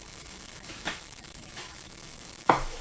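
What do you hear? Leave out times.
Metal spoon clinking and scraping against a small glass baby-food jar as food is scooped out, a few light ringing clinks.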